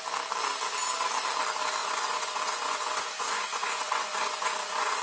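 Electric hand mixer running at a steady speed, its beaters whisking creamed butter, sugar and egg in a glass bowl.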